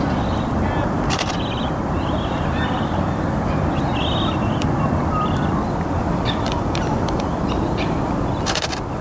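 Camera shutter clicks over a steady outdoor background: a single click about a second in and a quick burst of several near the end, with faint short bird calls in between.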